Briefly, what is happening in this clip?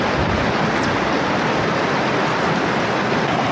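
A fast river rushing over rocks in rapids: a steady hiss and roar of whitewater.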